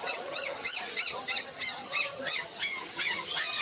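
A steady run of short, high-pitched rise-and-fall calls from an animal, about three a second.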